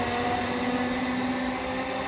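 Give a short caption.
Electric multiple unit's traction motors whining as the train runs along the platform, the whine rising slowly in pitch and fading away over a rail rumble.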